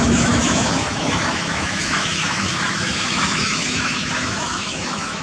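A steady rushing hiss, brightest in the high range, easing off near the end.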